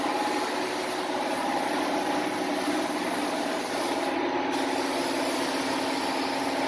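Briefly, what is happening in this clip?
Compressed-air paint spray gun hissing steadily as base coat goes on.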